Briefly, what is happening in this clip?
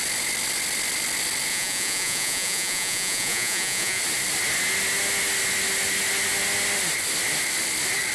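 RC model plane's motor and propeller running right beside the onboard camera, with heavy wind rush. The pitch sags and climbs back several times as the throttle is eased and opened again.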